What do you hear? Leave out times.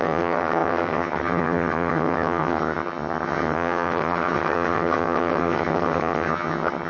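Skis carving and scraping over groomed snow, with wind on the microphone.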